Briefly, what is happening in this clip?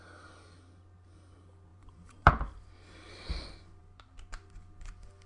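Sub-ohm vape draws on a Joyetech eVic Primo mod with a rebuildable dripping atomizer fired at 105 watts on a 0.13-ohm coil.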